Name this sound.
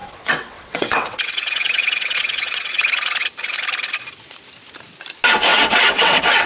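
hand saw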